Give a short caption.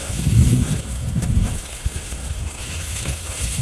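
Wind buffeting the microphone in low, uneven gusts, over a steady high hiss.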